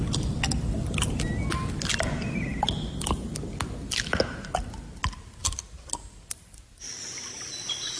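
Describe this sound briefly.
A baobab trunk heard through a stethoscope fitted with a microphone: a dense crackling of small clicks over a low rushing, which is taken to be water flowing inside the tree.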